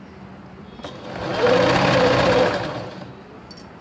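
Domestic electric sewing machine running one short burst of stitching, about a second and a half long, speeding up and then slowing to a stop as fabric is fed under the presser foot.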